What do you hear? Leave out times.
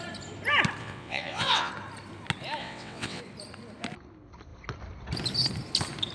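A basketball bouncing on an outdoor hard court in a pickup game, with sharp bounces and footfalls through the play and voices in the background.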